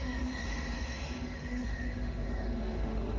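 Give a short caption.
Norfolk Southern double-stack intermodal freight train approaching and passing.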